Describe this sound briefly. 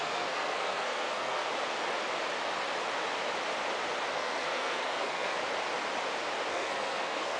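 Steady rushing of a waterfall and the burn running below it, an even hiss of water with no change in level.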